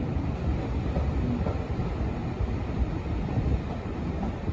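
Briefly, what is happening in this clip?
Train running at speed behind a Class 31 diesel locomotive: steady rumble of the wheels and carriage.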